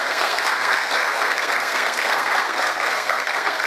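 A lecture-class audience applauding steadily, welcoming a guest speaker.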